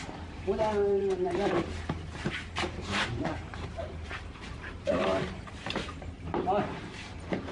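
Several people's voices in short Vietnamese calls and remarks, with a few light knocks between them and a low steady hum underneath.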